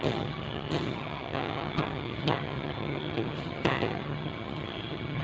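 Heavy cleaver chopping barramundi into steaks on a thick wooden chopping block: several separate sharp chops, the loudest about three and a half seconds in, over steady background noise.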